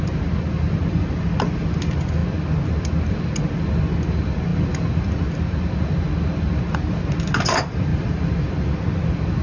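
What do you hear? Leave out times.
Scattered small metal clicks and clinks of steel pliers and thin stainless steel shims against a threaded stainless steel sensor housing, over a steady low hum.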